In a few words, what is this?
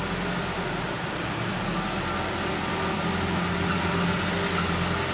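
wheel loader engine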